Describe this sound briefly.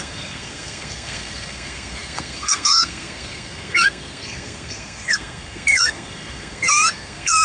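A rodent caught in a wire-mesh cage trap squeaking: short, sharp high-pitched squeaks in quick clusters, with pauses between.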